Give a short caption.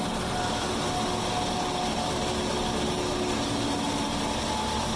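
Smithy 3-in-1 combination lathe running, turning a metal shaft: a steady machine hum with several held tones.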